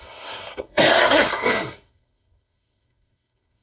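A man clears his throat with a loud cough about a second in, after a faint breath.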